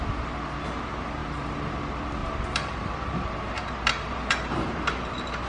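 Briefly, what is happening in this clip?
Light clicks and knocks of a charge pipe and its clamps being handled and fitted onto a supercharger.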